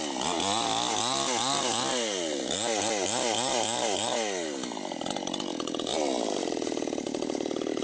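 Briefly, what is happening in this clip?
Stihl two-stroke chainsaw cutting into a large sengon trunk.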